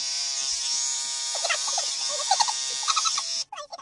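Electric beard trimmer buzzing steadily in sped-up playback, with short high-pitched laughs over it. The buzz cuts off abruptly about three and a half seconds in.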